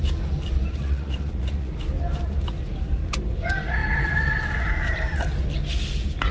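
A rooster crows once, about three and a half seconds in, a single call of under two seconds that rises at the start and then holds. A sharp click from the screwdriver on the revolver's side-plate screw comes just before it, over a steady low hum.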